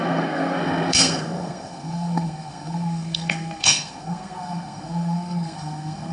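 Sharp plastic clicks from the front-panel switches of a bench power supply built from a computer ATX supply: one about a second in and another near four seconds, with a few lighter ticks just before it, over a faint low hum.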